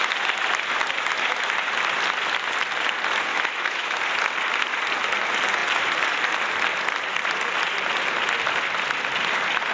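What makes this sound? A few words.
audience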